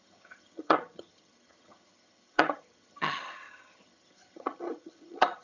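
Heavy-bottomed glass shot glasses knocked down onto a wooden tabletop: three sharp knocks with a short ring, about a second in, two and a half seconds in and near the end, the last as a glass is tipped over onto its side. A short rough sound follows the second knock, with a few small clicks before the last.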